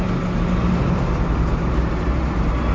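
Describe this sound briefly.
John Deere 4430 tractor's six-cylinder turbo diesel running at road speed, heard from inside the cab.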